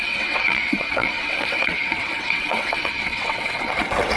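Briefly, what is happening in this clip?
Electric fat-tyre bike riding over a rough track: irregular clicks and knocks from the tyres and frame over a steady low rumble.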